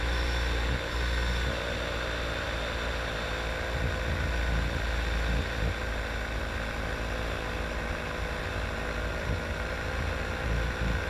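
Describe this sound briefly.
Paramotor engine and propeller running steadily in flight.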